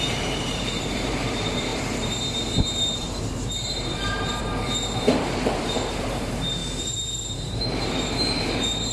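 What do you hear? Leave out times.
Double-head 130 W laser cutter at work: the moving heads' drive gives short, high whining tones that start, stop and change pitch, over a steady hiss.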